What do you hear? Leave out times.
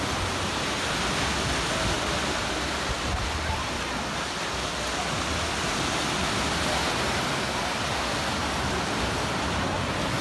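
Small sea waves washing and breaking on the shore, a steady surf noise.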